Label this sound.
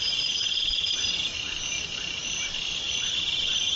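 cricket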